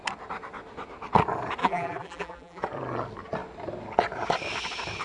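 A small dog panting right at the microphone, with many sharp clicks and taps throughout.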